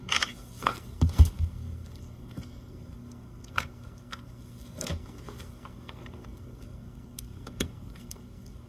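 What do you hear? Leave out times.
Small plastic clicks and clacks as the parts of a disassembled Logitech G Pro Wireless mouse are handled and fitted back together, with tiny screws and a screwdriver picked up and set down.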